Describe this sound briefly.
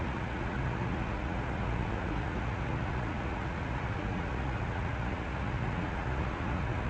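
A steady low hum with an even background hiss, unchanging, with no other events.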